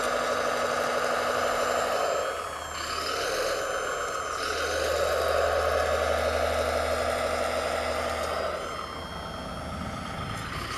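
Electric motors of a radio-controlled scale CAT 963B track loader whining as it drives and works its bucket in dirt. The whine rises as each move starts and falls away when it stops, twice, over a low steady hum.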